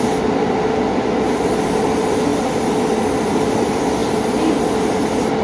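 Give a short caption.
Small airbrush compressor running with a steady hum.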